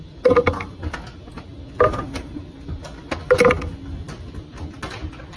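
Garlic cloves and a cinnamon stick dropped into an empty plastic blender jar: three sharp clatters about a second and a half apart, the last one double, with a few lighter ticks between.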